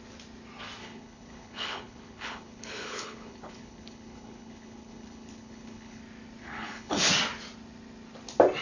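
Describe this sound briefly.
A weightlifter's sharp, forceful exhales while squatting a heavy barbell.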